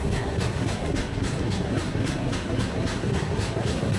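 Wheels of a moving Indian Railways passenger coach running over rail joints: a rapid, even clickety-clack, about five clicks a second.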